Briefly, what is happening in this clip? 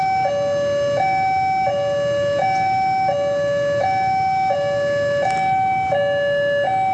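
Railway level-crossing warning alarm sounding a steady two-tone high-low signal that repeats evenly.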